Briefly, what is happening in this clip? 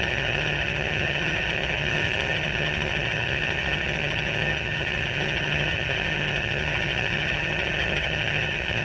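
Racing car engines idling steadily on the grid, with no revving.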